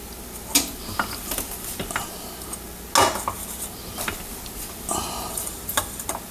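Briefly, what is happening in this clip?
Metal knocks and clinks of a bottomless espresso portafilter being handled and tapped.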